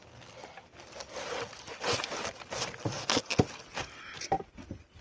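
Green bamboo pole being handled and shifted over dry grass: irregular scraping and rustling with a few light knocks.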